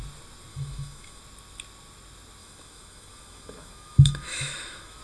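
Pause in narration: room tone with a low hum that fades after about a second, then a sudden short knock about four seconds in, followed by a brief hiss.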